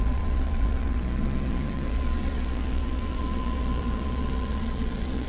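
OMTech 60 W CO2 laser cutter running idle just after being switched on: a steady hum and fan-like hiss with a thin, high, steady whine.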